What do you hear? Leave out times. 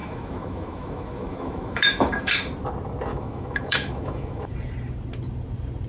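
Dishes and kitchen utensils being handled: a handful of sharp clinks and knocks.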